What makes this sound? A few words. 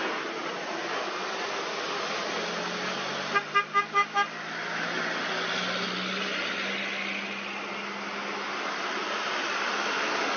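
truck horn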